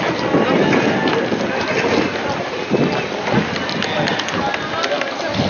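Many footsteps of a group walking on a dirt street, with scattered sharp shoe clicks and scuffs, over the chatter of voices in the crowd.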